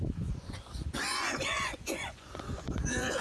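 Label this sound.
cough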